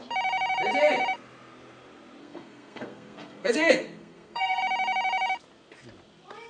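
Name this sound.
telephone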